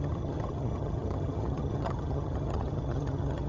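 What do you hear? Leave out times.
Large-scale garden model train running on its track: a steady low hum with scattered clicks as the wheels roll over the rails.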